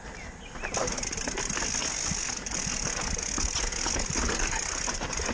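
Mountain bike rolling over a rocky trail: the rear hub ratchets with rapid ticking as the rider coasts, the tyres crunch on stones and the bike rattles. The sound grows louder about half a second in, and a hard knock comes at the end.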